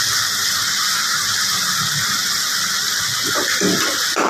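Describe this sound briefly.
Chicken frying in a pan.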